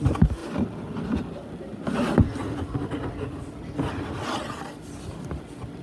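Hands and yarn rubbing and scraping against a cardboard loom as yarn is woven through the warp threads, with two sharp knocks, the louder about two seconds in.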